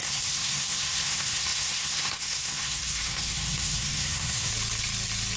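Chicken wings sizzling in hot oil in a frying pan, with light clicks of tongs turning the pieces. A sharper click comes about halfway through, and a low steady hum comes in just after it.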